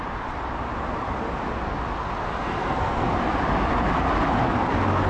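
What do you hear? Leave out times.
Street traffic.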